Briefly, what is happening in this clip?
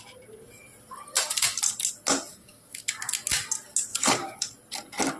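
Dry Maggi instant noodle cakes being snapped apart by hand and dropped into warm water in a metal pan: a series of irregular sharp cracks and crunches with short pauses between.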